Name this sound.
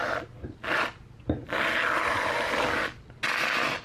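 aerosol can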